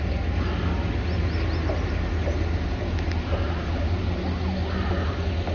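Freight wagons rolling past on the rails, a steady low rumble, with a faint whine rising in pitch in the first second or so.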